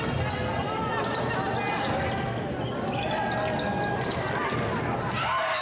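Volleyball being bounced and hit in a gymnasium, with sharp thuds and short sneaker squeaks on the hardwood court, under the voices of players and spectators.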